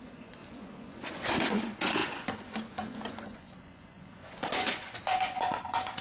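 A fake bullwhip being swung and snapped, giving two clusters of sharp cracks, about one and a half seconds in and again about four and a half seconds in.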